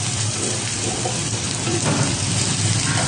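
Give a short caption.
Oil sizzling steadily in a small pan as thick slices of steamed cabbage rolls shallow-fry with sesame seeds. A few light clicks of tongs and a spatula against the pan come through as the pieces are turned.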